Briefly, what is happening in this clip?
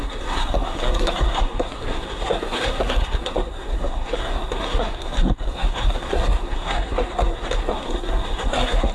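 Tyres crunching and rattling over a rough dirt track as the vehicle coasts with its engine off, with many irregular knocks and a low wind rumble on the microphone.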